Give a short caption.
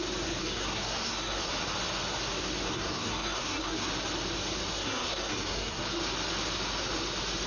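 MIG welding arcs crackling and hissing steadily as two welders run beads along a steel I-beam.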